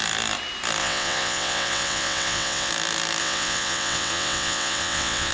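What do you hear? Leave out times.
Demolition hammer running steadily, driving a long steel rod down into the ground.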